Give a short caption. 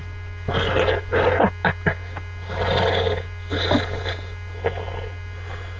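Steady electrical mains hum.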